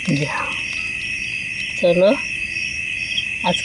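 A steady, high-pitched chorus of crickets at night, with a person's voice briefly breaking in a couple of times.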